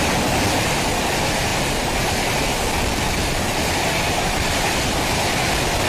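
Indian Railways passenger coaches passing at speed close by, a loud steady rushing noise of wheels running on the rails with no let-up.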